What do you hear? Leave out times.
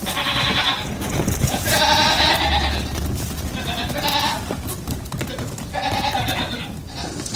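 Young Nigerian Dwarf goat kids bleating: a string of short, high calls one after another, several at times overlapping.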